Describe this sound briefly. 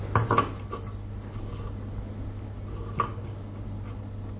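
Small metal-cased battery cells from a 9-volt battery clicking and clinking as they are handled.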